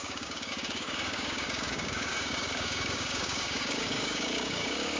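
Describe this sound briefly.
A VOR (Vertemati) 450 cc four-stroke single-cylinder enduro bike being ridden off-road, the engine revving up and down as the rider works the throttle.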